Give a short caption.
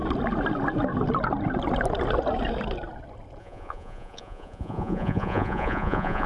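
Scuba regulator breathing heard underwater.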